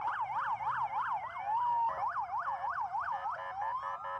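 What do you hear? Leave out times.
Police vehicle sirens sounding: a rising wail.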